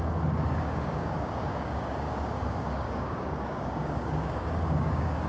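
Freeway traffic noise: a steady roar of passing vehicles, with a deeper rumble that swells twice as heavier vehicles go by.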